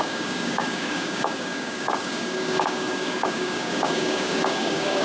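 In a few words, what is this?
ticking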